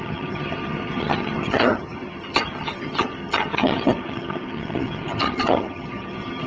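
Lineman (1050) cable lasher being turned around on a bench: scattered knocks and clunks of the machine being handled, the two loudest about one and a half seconds in and late on, over a steady electrical hum.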